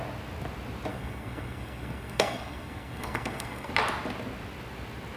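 Oscilloscope probe and patch-cord plugs being handled and pushed onto the terminals of an op-amp trainer panel: several sharp plastic-and-metal clicks and taps, the loudest about four seconds in.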